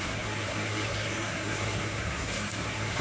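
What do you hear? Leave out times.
Kubota diesel engines of a cào cào rice-field mud-levelling rig running at a steady drone.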